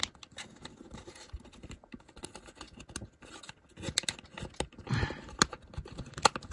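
Scattered small clicks, taps and scrapes of hard plastic parts as a DJI Pocket 2 gimbal camera is pried at and handled, in an attempt to free its stuck, glued-in battery.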